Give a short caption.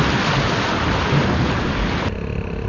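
Rushing river water and wind buffeting the microphone at the bow of a moving boat.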